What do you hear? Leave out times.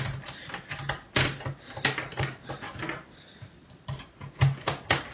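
Plastic access cover on the underside of a Dell Inspiron 640m laptop being pushed and pressed by hand: a run of irregular plastic clicks and taps as it is worked into place. The cover doesn't fit well and won't snap in cleanly.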